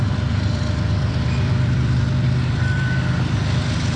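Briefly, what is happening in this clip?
Freight trains passing close by.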